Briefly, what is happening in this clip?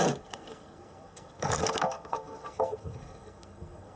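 Old copper field-coil wire being pulled and stripped by hand out of the steel shell of a Honda CB650 alternator rotor: irregular scratching and rustling with light metallic clinks.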